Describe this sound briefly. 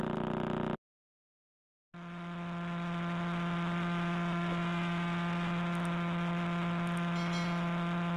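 Radio pulses of the Crab Pulsar (PSR B0531+21) converted to sound.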